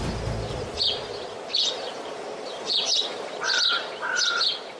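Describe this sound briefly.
Birds chirping faintly.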